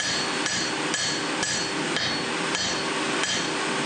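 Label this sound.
hammer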